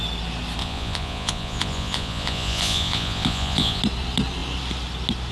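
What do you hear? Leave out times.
Rubber mallet hammering a metal tent peg into the ground.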